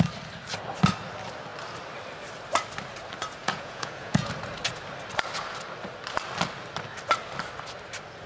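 Badminton rally: crisp racket strikes on the shuttlecock about once a second, with thuds of players' feet landing on the court mat and a few short shoe squeaks, over a quiet arena hush.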